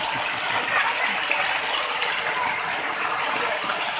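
Heavy rain and runoff water running across a flooded street, a steady hiss with no breaks.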